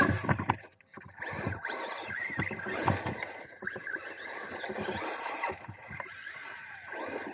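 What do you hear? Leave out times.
Traxxas Rustler 2WD radio-controlled truck driven hard: its motor whines, rising and falling in pitch as it speeds up and slows, with the tyres scrabbling over loose dirt and gravel.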